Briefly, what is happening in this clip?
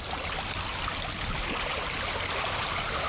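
Small waves lapping and washing against a pebbly shore, a steady watery rush.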